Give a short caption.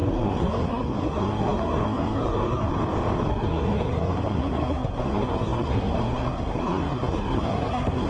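Honda CBR sport bike cruising at road speed: its engine runs steadily under loud wind noise on the rider's camera microphone.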